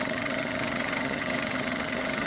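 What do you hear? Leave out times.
A steady, unchanging mechanical running noise with a constant hum that holds the same pitch throughout.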